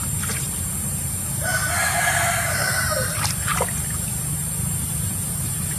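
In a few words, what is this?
animal call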